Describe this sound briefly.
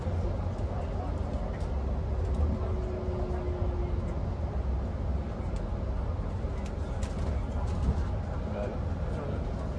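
Cabin noise on the lower deck of an Alexander Dennis Enviro500EV battery-electric double-decker bus cruising through a road tunnel: a steady heavy low rumble from the road and tunnel, with no engine, a faint steady whine and scattered light rattles and clicks from the bodywork.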